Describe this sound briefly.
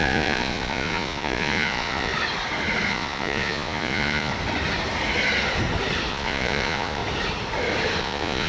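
A freight train of low-floor wagons carrying lorry trailers rolls past close by, its wheels clacking over the rail joints in a steady repeating rhythm.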